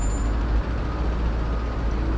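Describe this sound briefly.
Busy city road traffic with buses and cars passing close by, a steady low rumble throughout.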